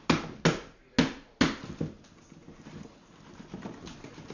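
A cardboard shipping case being opened and handled, with shrink-wrapped hobby boxes inside: about six sharp knocks and thuds in the first two seconds, then softer rustling and shuffling.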